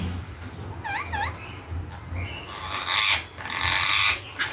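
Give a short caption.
Indian ringneck parakeets.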